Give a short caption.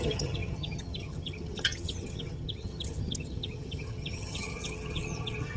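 Hands working a wet cast net on the ground, with rustling, handling knocks, clicks and drips of water.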